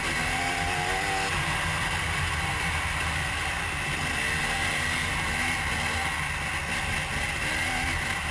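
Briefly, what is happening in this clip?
KTM dirt bike engine running under way, its pitch repeatedly climbing and dropping as the rider accelerates and shifts through the gears.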